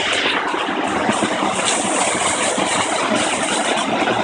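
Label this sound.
creek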